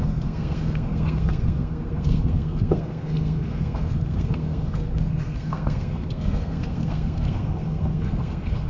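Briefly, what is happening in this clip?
Wind rumbling on the microphone over a steady low hum.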